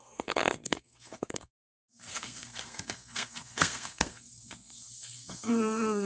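Crackling, tearing handling noise of pepperoni pizza slices being pulled apart from the pie in a cardboard box, with scattered clicks. The sound cuts out briefly about two seconds in. Near the end there is a short hummed, voice-like tone.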